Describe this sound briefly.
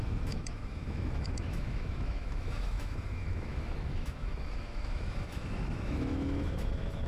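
CFMOTO 800MT Touring motorcycle being ridden, its 799 cc parallel-twin engine running with a steady low rush of wind noise on the microphone.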